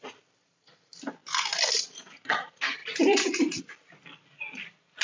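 Crunching and chewing of pani puri: crisp, hollow fried puri shells filled with spiced water breaking between the teeth, in a run of irregular bites starting about a second in.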